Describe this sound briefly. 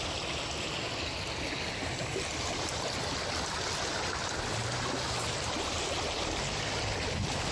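Muddy rainwater runoff flowing over a washed-out dirt street: a steady rush and trickle of water.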